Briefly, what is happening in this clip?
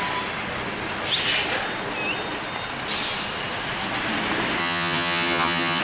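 Songbirds chirping in short, high, repeated notes over steady outdoor background noise.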